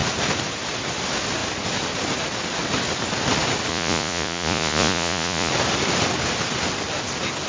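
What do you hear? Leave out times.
Loud, steady hiss that fills the whole sound, with a man's voice faint beneath it.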